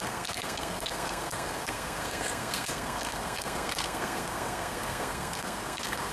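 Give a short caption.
A metal spoon and knife scraping and cutting soft baked pumpkin flesh in a foil-lined pan: scattered faint clicks and light scrapes at irregular intervals.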